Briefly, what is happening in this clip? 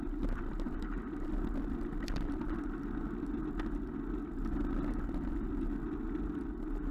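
Wind rushing over the microphone of a camera on a mountain bike moving fast down a rough dirt track, with the rolling bike giving off scattered sharp clicks and knocks.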